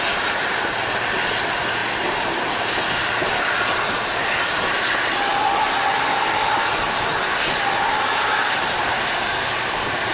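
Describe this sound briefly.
A train running on the line: a steady, unbroken rush of wheel and air noise.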